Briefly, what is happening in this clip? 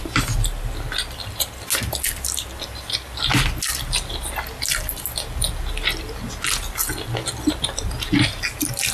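Close-miked chewing of a mouthful of rice and tomato stew, with many sharp wet mouth clicks and smacks.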